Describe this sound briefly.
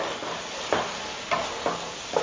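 Thick chicken curry sauce sizzling in a frying pan as a wooden spatula stirs it, scraping the pan in a string of short strokes.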